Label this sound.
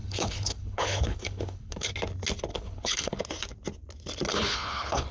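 screwdriver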